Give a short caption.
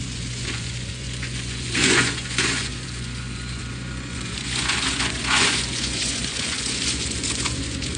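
Sany SY50U mini excavator's diesel engine running at a steady pitch while its Mongo flail mulcher shreds brush with a continuous crackling, crushing noise.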